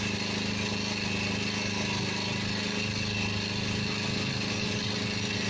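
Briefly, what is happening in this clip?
Honda EG1000 portable generator running steadily on gas fuel through a converter kit, an even engine hum. Engine speed holds steady as a lamp load is switched on.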